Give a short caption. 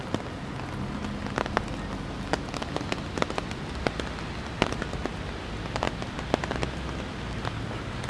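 Steady rain: an even hiss with many sharp, irregular drop impacts close by.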